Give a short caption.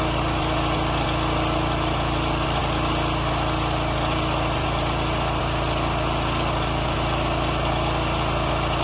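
Pressure washer's small engine running steadily, with the hiss of the high-pressure water jet spraying against vinyl siding.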